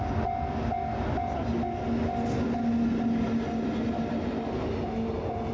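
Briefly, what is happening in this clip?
JR Freight EF81 electric locomotive hauling a container train past a level crossing, the wagons rumbling and clattering over the rail joints.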